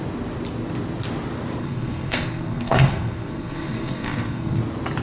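A few short, sharp metal clicks, the two loudest about two and three seconds in, with faint ticks later, from jewelry pliers and flush cutters being handled and laid down on the bench.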